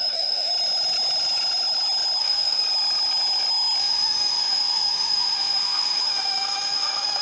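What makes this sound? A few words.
diesel locomotive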